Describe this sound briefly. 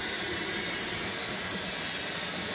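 Sound system of an N scale Union Pacific GTEL gas-turbine locomotive model playing a steady gas-turbine whine and hiss.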